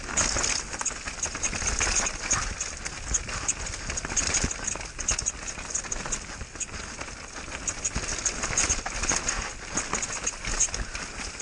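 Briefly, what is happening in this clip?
Mountain bike rolling fast down a rough dirt forest trail: steady tyre noise on dirt and stones, with frequent rattles and knocks from the bike over the bumps.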